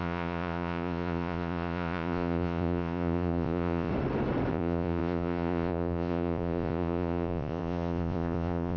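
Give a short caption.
Jet airliner engines running steadily: a loud, even rush of noise over a constant low hum.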